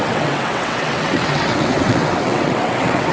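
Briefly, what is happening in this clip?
Black Sea surf: small waves breaking and washing up over the sand at the water's edge, a steady, dense rush of water.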